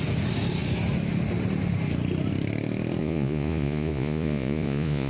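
Street traffic dominated by motorcycle engines running and passing, one engine standing out more clearly in the middle, over the chatter of a crowd.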